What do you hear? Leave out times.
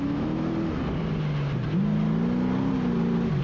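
Trophy truck engine at racing speed, revving up and dropping back again and again as the driver shifts and lifts over the rough dirt road, over a constant rush of tyre, dirt and wind noise.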